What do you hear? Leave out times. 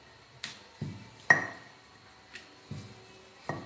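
Wooden rolling pin knocking and rolling on a stone board as a small disc of semolina dough is rolled out: a series of short knocks and thuds.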